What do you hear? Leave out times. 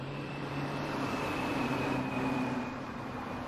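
Street traffic.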